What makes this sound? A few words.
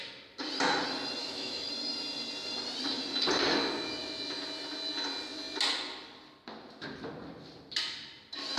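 stair climber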